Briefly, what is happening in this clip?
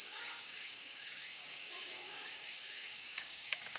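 A dense insect chorus: a steady, high-pitched buzzing.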